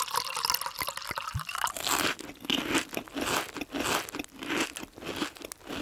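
Milk pouring onto a bowl of cereal flakes, then crunchy cereal being chewed, a crunch about twice a second for some four seconds.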